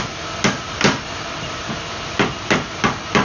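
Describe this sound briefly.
Rubber mallet tapping the snap-in molding of a fiberglass door's glass insert into place.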